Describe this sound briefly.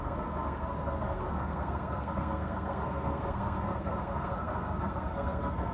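Diesel railcar of the Tenryu Hamanako Railroad running steadily on the line: the engine and the wheels on the rails heard from inside the car, at an even level.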